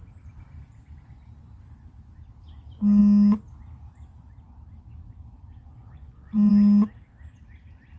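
Two buzzy warning beeps, each about half a second long and about three and a half seconds apart, from the DJI Mini 2's remote controller sounding the strong-wind warning alarm. Birds chirp faintly underneath.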